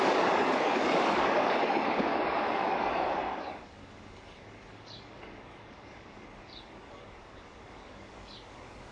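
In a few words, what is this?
train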